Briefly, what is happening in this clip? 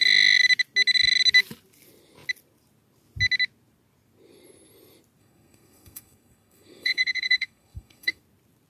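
Metal detector beeping with one fixed high tone over a deep buried target.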